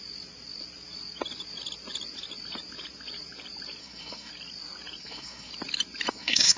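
Crickets trilling in a steady high chorus, with scattered faint clicks from about a second in and a louder burst of rapid chattering pulses near the end.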